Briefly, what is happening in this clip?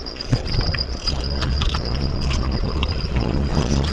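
Wind buffeting the camera microphone over small waves lapping at a sandy shore.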